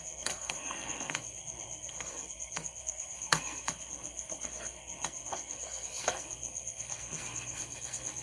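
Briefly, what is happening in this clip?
Light clicks and taps of wires and a plastic switch-and-outlet module being handled as jumper wires are fitted to its terminals.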